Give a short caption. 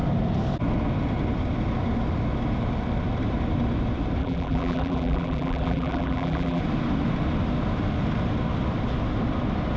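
Motorcycle riding on the road: a steady engine drone under a constant rush of noise.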